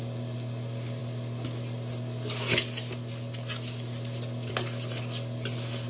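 A small fan's cardboard box being opened by hand: scattered rustles and taps as the flap is pulled and the cardboard insert slides out, the biggest about halfway through. Under it all runs a steady low hum.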